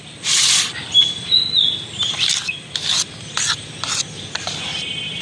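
Spoon scraping thick chocolate cake batter out of a bowl into a cake tin: a series of uneven scrapes, the loudest about half a second in.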